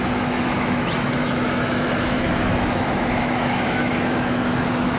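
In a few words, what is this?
jet engine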